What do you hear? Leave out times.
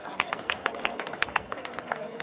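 A man's voice speaking continuously and excitedly, an announcer commenting on runners as they finish.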